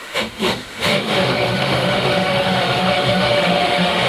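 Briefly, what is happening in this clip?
High-speed countertop blender spinning up and crushing ice with mango and honey into a slushie.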